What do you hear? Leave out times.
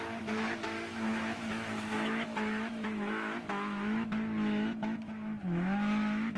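Off-road 4x4 engines revving hard and held at high revs as the vehicles churn through deep mud.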